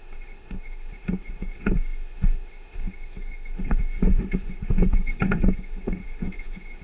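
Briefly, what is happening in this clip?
Mountain bike ridden over a rough dirt singletrack: tyres rolling on dirt and gravel under a low rumble, with irregular knocks and rattles as the bike bounces over the ground.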